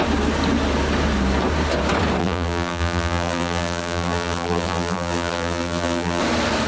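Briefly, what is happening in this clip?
Heavy diesel engine of a Zoomlion excavator running under load, its low note shifting a few times, with scattered crunching and scraping of stone and dirt as the machine works.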